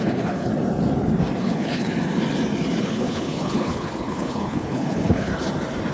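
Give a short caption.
Gas burners firing into a melting furnace.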